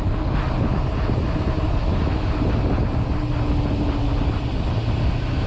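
Wind rushing over the microphone of a camera on a moving bicycle: a loud, steady, dense rumble, with a faint hum for about a second around the middle.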